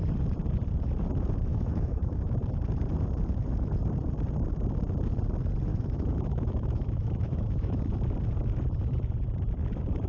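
Wind rushing over the microphone of a motorcycle-mounted camera at road speed, over the steady hum of the motorcycle's engine.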